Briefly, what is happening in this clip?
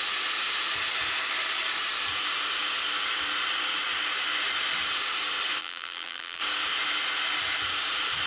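Electric angle grinder starting up and cutting into a steel plate, its motor running with a steady high whine over the cutting noise.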